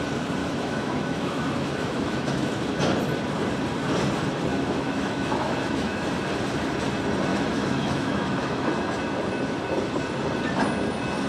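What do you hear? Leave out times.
Mixed freight train's cars rolling steadily past.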